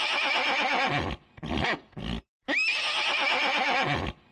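Horse whinnying twice, each a long wavering neigh of about a second and a half that starts with a quick rise in pitch, each followed by short breathy sounds.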